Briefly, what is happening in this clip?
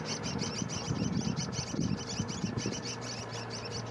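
Juvenile tricoloured munias giving high, thin begging calls in a continuous rapid chatter.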